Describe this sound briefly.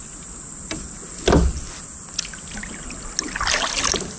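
Knocks, clicks and light water sounds of a fishing kayak and its gear on the water.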